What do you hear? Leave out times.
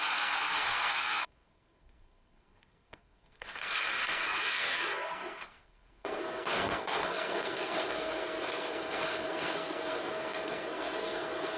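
An electric heat gun starting up.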